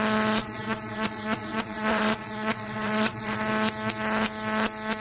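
A steady electric buzz, one low pitch with many overtones, broken by short cuts and clicks two or three times a second at an uneven, stuttering rhythm.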